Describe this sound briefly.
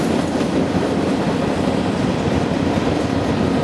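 Freight train of covered hopper cars rolling steadily past below, its wheels running continuously on the rails.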